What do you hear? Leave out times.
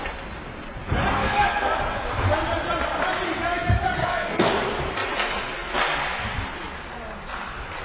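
Ice hockey play echoing in a large indoor rink: players calling and shouting to each other, with scattered sharp knocks and thuds of sticks and the puck against the boards.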